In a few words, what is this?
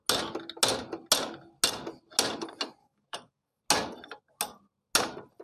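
hammer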